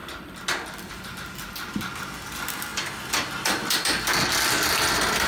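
Metal boat-slip awning frame being pulled over and collapsing: creaking, scraping and clanking of its bending members, with sharp knocks that come thicker and louder from about halfway through.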